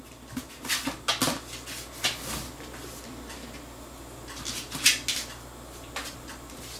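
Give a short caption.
A cat pawing and clawing at a plastic food container with a red lid: scattered taps, scratches and knocks of paws on the plastic, coming in clusters.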